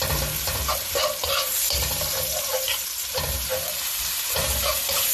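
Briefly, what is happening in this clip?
Sliced red onions and chopped garlic sizzling in hot oil in a wok, stirred with a metal spatula that scrapes and clicks against the pan again and again.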